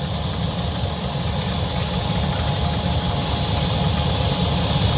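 Diesel locomotives idling with a steady low rumble, the switcher being held at idle to warm up. A high hiss builds toward the end.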